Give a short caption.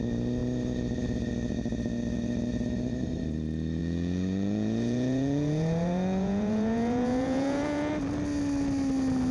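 BMW S1000RR inline-four engine with an SC-Project exhaust, heard onboard: the revs repeatedly climb and fall.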